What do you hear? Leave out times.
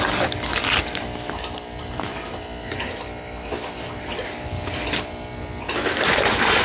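Packing paper and plastic bags crinkling and rustling as a shipping box is unpacked by hand, in several bursts.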